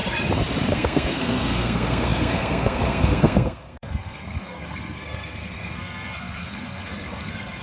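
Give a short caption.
A DB class 212 diesel locomotive running along the track, heard from its outside walkway: a loud engine rumble with wheel noise and wind.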